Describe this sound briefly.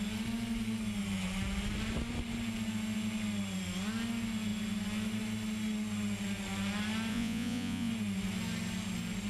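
Turnigy HAL quadcopter's electric motors and propellers buzzing in a hover, the pitch of the hum wavering up and down as the motors speed up and slow down.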